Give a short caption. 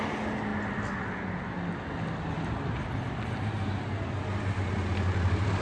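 A fire engine drives past close by.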